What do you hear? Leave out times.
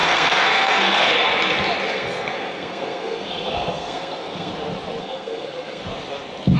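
Indistinct voices echoing in a large sports hall.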